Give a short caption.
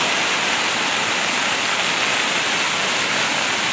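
Swollen, muddy flood water of an overflowing hill stream rushing across a dirt road: a steady, unbroken rush of water.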